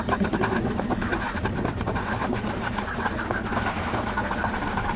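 Wooden spatula stirring and scraping granulated sugar around a nonstick frying pan as the sugar begins to melt: a dense run of small scratches and taps over a faint low steady hum.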